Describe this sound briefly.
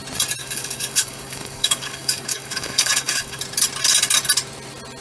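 Light metallic clicks and clinks of a small wheel and its hardware being fitted by hand onto the steel front spindle of a go-kart frame.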